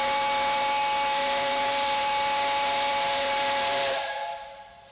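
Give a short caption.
Steam whistle of JNR Class 8620 locomotive No. 8630 blowing one long, loud blast. A rush of steam hiss comes first.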